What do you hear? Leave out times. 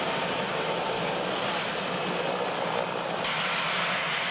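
VH-3D Sea King helicopter (Marine One) running on the ground with its main rotor turning: a steady high turbine whine over continuous engine and rotor noise.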